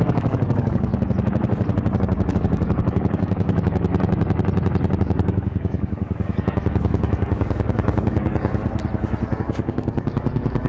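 Tandem-rotor helicopter flying overhead, loud, its rotor blades beating in a rapid, even pulse.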